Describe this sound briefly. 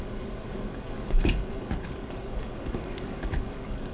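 Adhesive tape being handled and pressed down with fingers onto a circuit board: scattered small clicks and crinkles at an irregular pace.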